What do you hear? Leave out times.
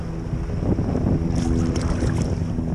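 Heavy wind buffeting the microphone.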